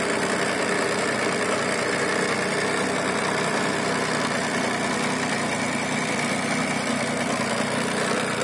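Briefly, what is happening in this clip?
Benelli Tornado Tre 900's inline three-cylinder engine idling steadily.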